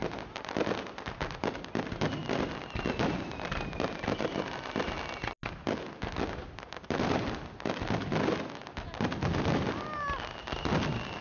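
Fireworks display going off in a continuous, rapid stream of bangs and crackling from bursting aerial shells and spark fountains. The sound drops out for an instant about five and a half seconds in.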